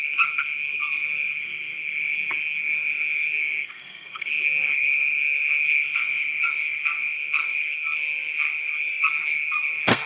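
Night insect chorus: a steady high-pitched drone, with a short falling chirp repeated about two to three times a second over it. About ten seconds in there is a single sharp crack, the loudest sound here.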